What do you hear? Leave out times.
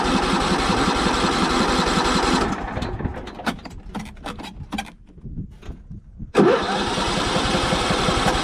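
Small John Deere tractor's engine on its first start of the season after a winter with the battery out.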